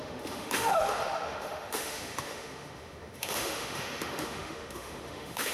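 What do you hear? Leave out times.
Badminton rallies in a large indoor hall.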